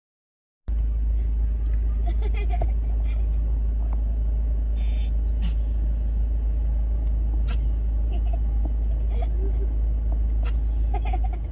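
Steady, loud low rumble of car engine and cabin noise picked up by a phone filming from inside a car, starting about half a second in, with faint voices now and then.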